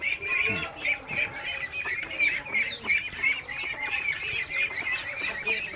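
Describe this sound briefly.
Chicks and ducklings peeping together: many quick, high, overlapping peeps with no break.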